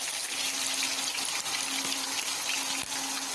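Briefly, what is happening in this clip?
Egg-dipped chicken pieces deep-frying in hot oil in a wok: a steady sizzle with a few small pops.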